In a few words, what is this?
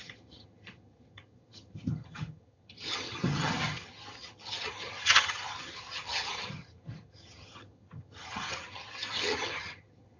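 pencil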